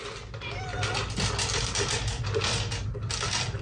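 House cats meowing faintly, with scattered light clicks and a steady low hum underneath.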